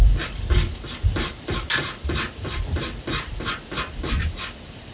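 Pastel pencil scratching on Pastelmat paper in quick short strokes, about four a second, that fade away near the end.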